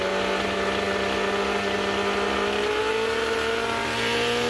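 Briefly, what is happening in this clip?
1987 Johnson 25 hp two-cylinder two-stroke outboard motor running steadily, freshly rebuilt carburettor and fuel pump, running fine.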